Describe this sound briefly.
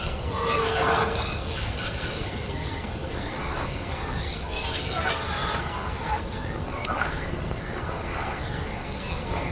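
Backyard birds calling.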